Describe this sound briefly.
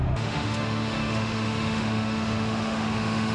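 Farm tractor engines running steadily.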